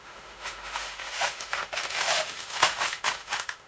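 A folded diamond-painting canvas being opened out by hand, its paper backing and plastic cover crinkling and rustling in an irregular run of crackles, loudest a little before three seconds in.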